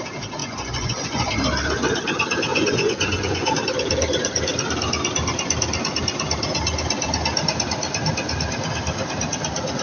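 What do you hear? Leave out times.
Kartar Crop Cruiser combine harvester running while it cuts a standing crop.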